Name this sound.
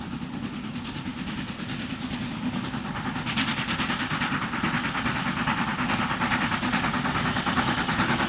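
steam train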